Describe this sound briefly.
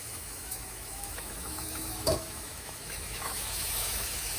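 Washed rice sizzling in hot oil in a metal pot with bhagi and vegetables.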